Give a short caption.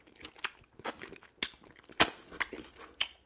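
Close-miked eating sounds of a man eating duck meat in slimy ogbono and okra soup with his fingers: a continuous run of wet chewing, lip smacks and short clicks.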